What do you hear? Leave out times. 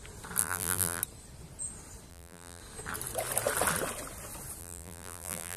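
A hooked carp splashing and thrashing at the water's surface in three short bursts while it is played in close to the bank.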